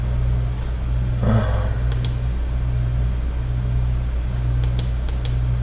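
A computer mouse clicking, once about one and a half seconds in and three quick clicks around four and a half seconds in, over the steady low hum of a running desktop computer.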